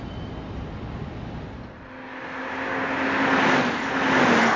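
A car drives past: its tyre and engine noise swells to a peak about four seconds in and then fades, the hum dipping slightly in pitch as it goes by. Before it, a low rumble.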